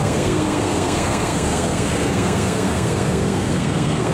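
Steady rushing outdoor street noise from passing road traffic, with faint voices in the background.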